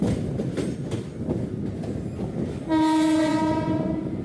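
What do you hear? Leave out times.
Mumbai suburban local train running, heard from aboard: a steady rumble with the wheels clicking over rail joints.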